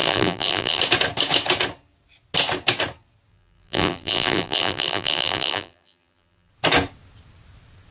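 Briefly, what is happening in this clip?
Keys of a 1966 Singer Professional T-62 manual typewriter, a rebranded Royal Safari, striking the paper in quick runs of clacks.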